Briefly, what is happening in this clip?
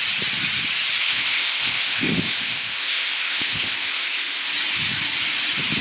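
A very large flock of small songbirds massed in treetops, calling all at once in a dense, unbroken chatter.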